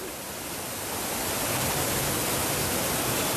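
A steady rushing hiss that grows a little louder over the first two seconds, then holds.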